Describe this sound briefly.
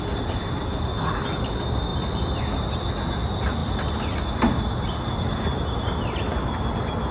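Forest insects calling.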